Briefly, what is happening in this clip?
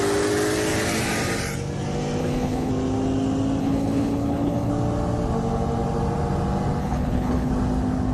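Modified 2018 Audi RS3's turbocharged five-cylinder engine, with a full turbo-back exhaust and an E85 tune, under full throttle from inside the cabin in a roll race from 60 mph in third gear. Its pitch climbs through the gears and drops at each upshift.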